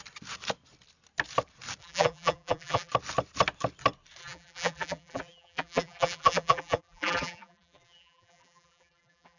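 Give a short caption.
A cleaver rapidly shredding cabbage on a thick wooden chopping block.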